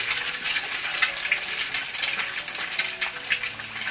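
Fried eggs on hash browns sizzling in a frying pan: a steady hiss with many small crackles and pops.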